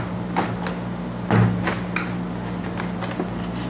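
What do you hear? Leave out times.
Plastic toy-track pieces being pressed and snapped onto the track set's plastic motorized base: a scatter of sharp plastic clicks and knocks.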